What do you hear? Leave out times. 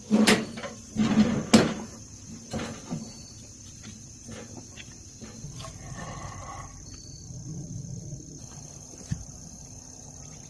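Insects calling steadily with a high, even drone, over irregular knocks and scrapes as a metal cam buckle and strap are handled and concrete stone pavers are lifted and set down on an ATV's rack.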